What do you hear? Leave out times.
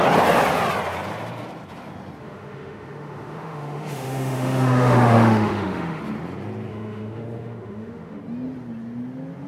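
Two race cars, a Mitsubishi Lancer Evolution X and a Renault 11, driven hard on ice with engines revving up and down.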